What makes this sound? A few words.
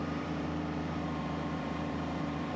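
tractor engine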